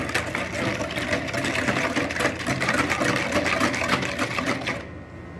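Wire balloon whisk beating a thin liquid in a plastic mixing bowl: a fast, steady rattle of wires against the bowl and splashing, stopping about four and a half seconds in.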